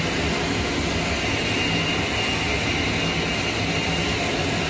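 Steady roar of fast-flowing river water pouring out below a dam.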